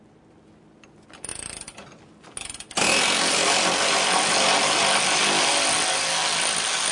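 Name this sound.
power ratchet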